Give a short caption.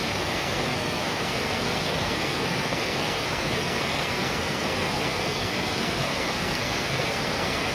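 Creek water rushing and splashing over boulders in steady whitewater below a waterfall, a dense, even roar.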